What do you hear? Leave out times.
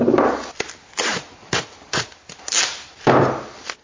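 Duct tape being pulled off the roll and torn in several quick rasping rips, with knocks and clatter as it is wrapped around a hair dryer and pipe.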